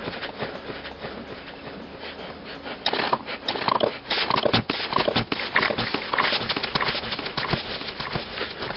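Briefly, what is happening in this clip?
Irregular scraping and clicking as a bare diecast metal toy car body is worked by hand against a cutting mat.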